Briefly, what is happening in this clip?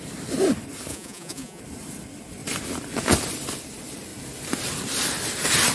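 Nylon stuff sacks rustling and scraping as camping gear is packed by hand: a sleeping bag's drawcord sack is cinched and a roll-top dry bag is squeezed and rolled. Scattered sharp scrapes and clicks run through it.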